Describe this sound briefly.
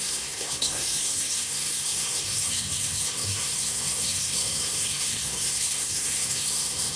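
Water running steadily in a tiled bathroom.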